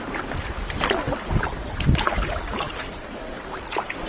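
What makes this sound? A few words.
canoe paddle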